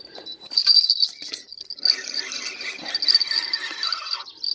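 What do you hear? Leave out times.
Small songbirds chirping with a quick high trill.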